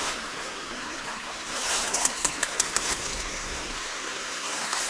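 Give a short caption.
A low-flowing stream running steadily.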